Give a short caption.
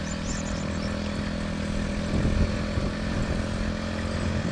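Motorcycle engine running at a steady, moderate speed while riding over a rough, bumpy track. Its note rises and falls slightly, with a few knocks and rattles from bumps in the road.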